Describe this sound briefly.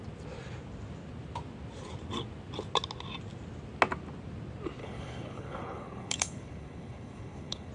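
Scattered light clicks and clinks of a metal spoon, a glass jar and a steel mug being handled, with soft rustling in between, as coffee is spooned out of the jar.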